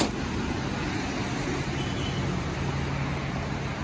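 Steady low drone of a diesel engine idling, most likely the Mazda Bongo's 2.5-litre WL diesel. Just after the start there is one sharp knock.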